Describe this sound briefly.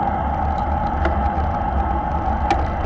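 Wind rumbling over an action camera's microphone on a road bike riding at about 40 km/h, with steady tyre-on-asphalt noise and a few sharp ticks.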